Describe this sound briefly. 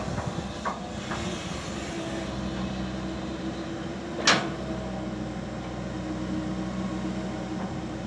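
Komatsu PC200LC hydraulic excavator working: its diesel engine runs steadily under load while a hydraulic whine rises and falls as the boom, arm and bucket move.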